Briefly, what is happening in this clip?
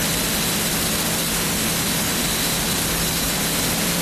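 Jet truck's twin jet engines running steadily with the truck standing still: a loud, even rush of noise over a low steady hum.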